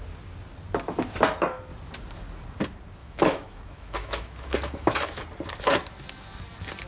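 Metal biscuit tin handled and papers rummaged inside it: an irregular run of short clatters and paper rustles.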